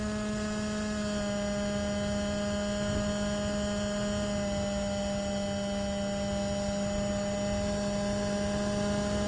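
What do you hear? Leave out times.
Electric motor spinning an APC 6x4E propeller on an RC FPV glider, heard from the onboard camera: a loud, steady drone whose pitch steps slightly lower a few times as the motor speed eases, with rushing air noise underneath.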